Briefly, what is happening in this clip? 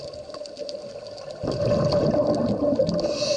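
Scuba diver's regulator breathing underwater.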